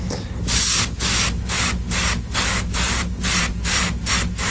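Airbrush spraying paint, a faint hiss broken into quick pulses about four a second as the trigger is worked, over a faint steady low hum.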